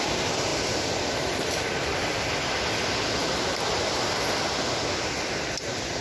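Steady rush of a river running over rapids, with a faint click or two.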